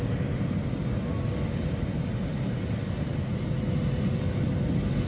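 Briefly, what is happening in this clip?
Jet airliner cabin noise heard from a window seat in flight: a loud, steady rumble with a faint steady hum running through it.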